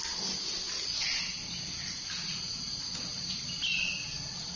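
Water in a metal bath basin moved by hands washing a baby monkey, with a soft splash about a second in and a short high squeak about four seconds in, over a faint steady high-pitched trilling.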